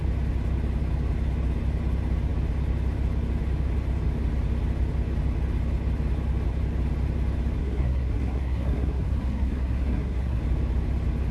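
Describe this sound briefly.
Steady low rumble of a semi-truck's diesel engine idling, heard from inside the cab while it stands still in traffic.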